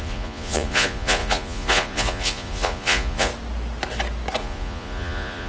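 A deck of tarot cards being shuffled by hand, the cards slapping together in a quick, irregular run of soft clicks that thins out over the last couple of seconds.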